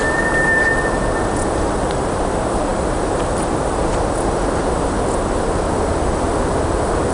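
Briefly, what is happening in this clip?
Night insects chirping faintly in short high ticks over a steady rushing noise.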